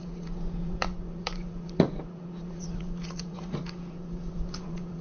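A few sharp clicks and taps of a small 3.75-inch plastic action figure and its packaging being handled, over a steady low electrical hum.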